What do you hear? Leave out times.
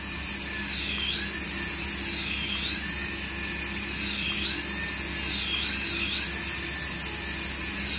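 Toy RC helicopter's small electric rotor motors whining at high pitch.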